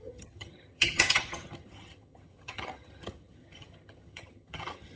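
Light clicks and knocks of kitchen handling over a glass baking dish: a quick cluster of sharp clicks about a second in, then scattered single taps.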